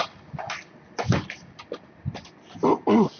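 A dog giving two short, pitched cries in quick succession about two and a half seconds in, over a few faint clicks.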